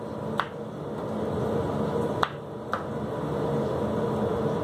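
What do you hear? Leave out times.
Steady hum of kitchen equipment with a faint held tone, broken by several sharp clicks and knocks of utensils and a plate on a steel counter.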